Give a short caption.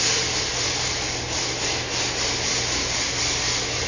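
Toy RC drift car's hard tyres scrubbing and sliding on a glazed tile floor as it drifts, with its small electric motor and gears whirring: a continuous rasping hiss that swells and dips.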